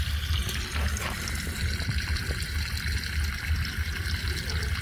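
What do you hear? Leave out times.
Water spraying and trickling steadily onto bean plants and soil as the garden is watered; faint.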